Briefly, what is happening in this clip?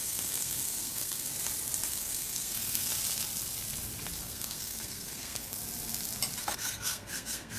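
Pieces of Korean beef sirloin sizzling on a hot steel teppanyaki griddle as metal spatulas scrape and turn them.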